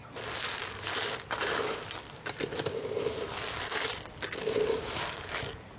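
Metal ladle stirring and scooping tiny sea snails in a pot of curry: the shells rattle and the ladle scrapes against the metal pot in rough, uneven strokes. It starts about half a second in and stops near the end.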